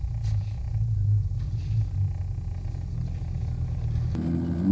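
Off-road race buggy's engine: a low rumble at first, then about four and a half seconds in it comes in loud and close, its pitch rising and falling as the throttle works over rough ground.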